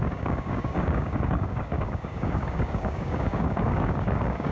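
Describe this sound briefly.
Indian Railways sleeper coach running at speed, heard at its open doorway: wheels clattering over the rails under heavy wind on the microphone.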